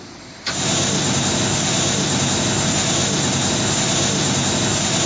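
Jet airliner engine noise: a loud, steady rush with a high whine over it, cutting in abruptly about a second in.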